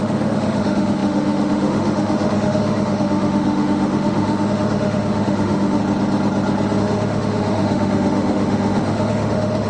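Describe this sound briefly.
Turbocharged Detroit Diesel 8V71T two-stroke V8 diesel idling steadily.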